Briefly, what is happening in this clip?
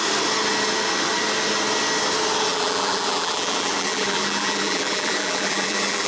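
Dirt Devil Featherlite 085570 upright vacuum's 12-amp bypass (clean-air) motor running steadily: a rush of air with a constant motor hum and a faint high whistle.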